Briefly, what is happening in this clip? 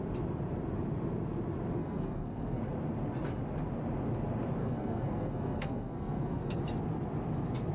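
Steady cabin noise of an Airbus A350-1000 in cruise, the low rumble of airflow and engines heard from a seat in the cabin, with a few faint clicks scattered through it.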